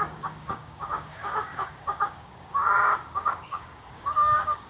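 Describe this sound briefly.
Chickens calling: one drawn-out crowing call from a rooster.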